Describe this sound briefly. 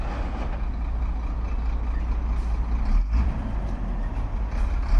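Road traffic on a city avenue.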